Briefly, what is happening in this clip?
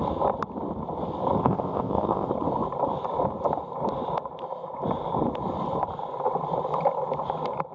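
Steady rumble of a cyclocross bike being ridden hard over grass, with wind rushing on the microphone and scattered clicks and rattles from bumps.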